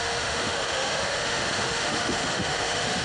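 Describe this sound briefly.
Fendt 1050 Vario tractor's six-cylinder diesel engine running steadily under load while pulling an earth scraper through sand, with occasional low thumps.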